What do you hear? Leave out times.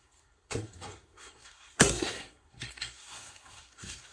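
Handling noises from a motorcycle clutch slave cylinder being taken apart: irregular knocks and clicks of metal parts and tools, with stretches of scraping and rubbing.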